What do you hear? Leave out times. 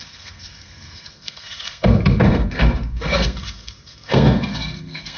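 Metal parts of a car's rear wheel hub assembly being handled and fitted: quiet scraping and light clicks.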